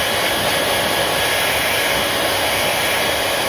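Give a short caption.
Handheld hair dryer blowing air steadily onto long hair, with a faint steady whine from its fan motor.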